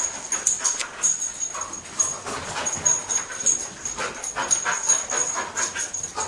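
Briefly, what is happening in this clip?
An English springer spaniel cadaver dog panting as it works a search, with many irregular short scuffs and clicks.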